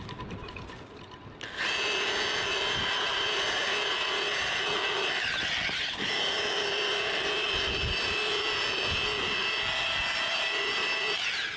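Electric dual-action polisher with a light cutting pad, buffing compound into old boat gelcoat. It starts suddenly about one and a half seconds in and runs at a steady whine, dips briefly in pitch and loudness partway through, then winds down near the end.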